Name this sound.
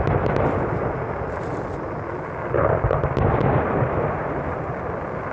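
fireworks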